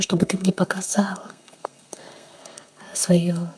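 Speech only: a voice speaking in a short phrase, a pause, then a second short phrase.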